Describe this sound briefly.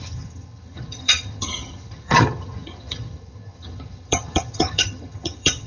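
A fork clinking and tapping against a dinner plate.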